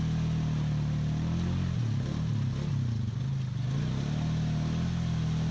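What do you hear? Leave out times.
ATV engine revving hard under load as the quad churns through a deep mud hole, bogged down, its pitch rising and falling with the throttle.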